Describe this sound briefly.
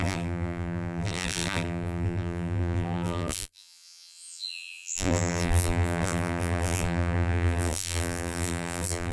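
Dry sticks snapping and clicking as kindling is broken.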